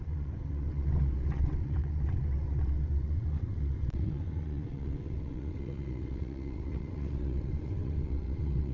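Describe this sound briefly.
Car driving on a rough, unpaved dirt road, heard from inside the cabin: a steady low rumble of tyres and running gear.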